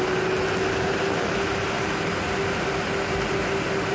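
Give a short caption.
Jet engines of a Southwest Boeing 737 heard from inside the cabin while the plane taxis: a steady noise with a held whine whose pitch drifts slightly.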